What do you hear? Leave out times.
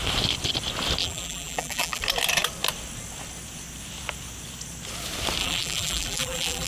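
Sporadic light rustling and clicking from movement among dry cornstalks, coming in short clusters with quiet outdoor air between.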